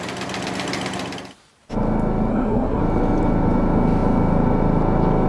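Small rice-harvesting machine running as it cuts rice stalks, its engine and cutter clattering rapidly and evenly. After a brief break about one and a half seconds in, a louder, steady engine drone takes over.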